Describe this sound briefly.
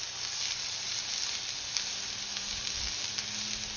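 Frozen beef burger patties sizzling steadily on a hot griddle.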